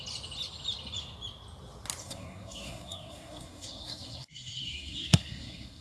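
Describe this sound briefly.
Open-air ambience with small birds chirping over and over.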